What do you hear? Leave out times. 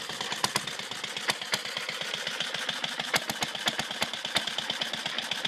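A restored early Briggs & Stratton air-cooled overhead-valve engine running steadily at idle. Its firing beats come in a quick, even rhythm throughout.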